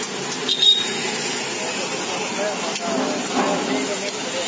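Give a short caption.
Malpua deep-frying in a large wok of hot oil, a steady sizzle, against busy street background of voices, vehicle engines and an occasional honking horn.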